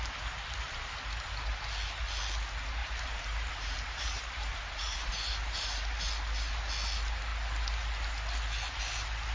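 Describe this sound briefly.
Steady rain-like hiss over a deep rumble.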